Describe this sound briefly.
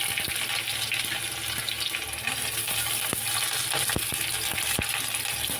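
Chopped onions sizzling as they fry in hot oil in a metal kadhai, with a metal spatula scraping and clicking against the pan at irregular moments as it stirs them.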